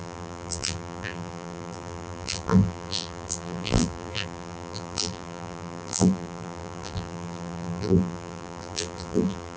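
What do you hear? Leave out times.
Small plastic building bricks being pressed and snapped together by hand: sharp, irregular clicks, sometimes several in quick succession.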